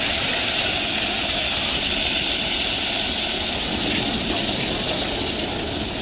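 Steady hiss of brinjal and masala frying in an open pressure cooker on a gas stove.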